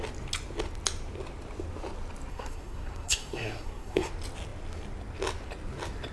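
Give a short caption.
A person chewing food close to the microphone while eating by hand, with many short, sharp mouth clicks at irregular intervals over a low steady hum.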